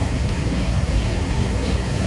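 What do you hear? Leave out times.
Rushing whitewater of the Waikato River at Huka Falls, a steady rush that grows gradually louder and fuller.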